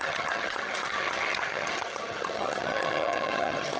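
Scattered handclaps from a few people in a large hall: sharp, irregular claps for about two seconds, one louder than the rest near the middle, then dying away under a murmur of crowd voices.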